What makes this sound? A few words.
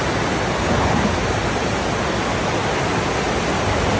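stream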